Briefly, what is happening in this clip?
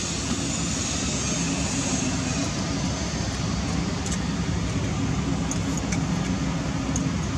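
Steady background noise with a low, even drone underneath and a few faint clicks.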